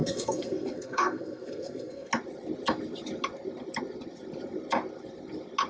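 A silicone spatula scraping cake batter from a glass mixing bowl and the hand mixer's beaters, with the mixer switched off. It gives soft, scattered clicks and taps, a few to the second, as the spatula knocks against the glass and the metal beaters.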